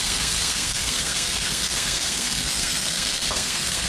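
Steady sizzle of a flap steak and husk-on corn cooking on a hot Blackstone flat-top griddle.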